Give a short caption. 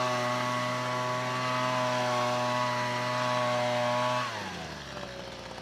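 Handheld two-stroke leaf blower running at a steady high throttle.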